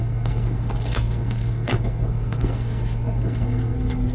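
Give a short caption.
Stack of 2019 Donruss Elite football trading cards being flipped through by hand, card edges giving scattered light clicks and snaps.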